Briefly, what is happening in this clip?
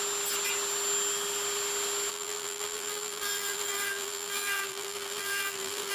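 Dremel rotary tool with a thin abrasive cut-off disc running at a steady whine, the disc grinding into the metal of a copper pan's rim in a series of short scrapes.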